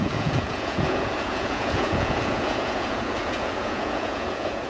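A CN freight train's rear cars rolling away down the track, the wheels rumbling and clattering on the rails and slowly growing fainter.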